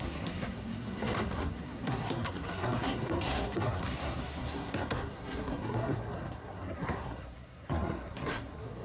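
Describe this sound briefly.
Peterbilt 348 rear-load garbage truck running.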